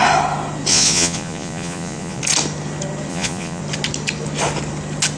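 A person eating noodles with chopsticks: a couple of short slurps, then a scatter of quick wet mouth clicks and smacks while chewing.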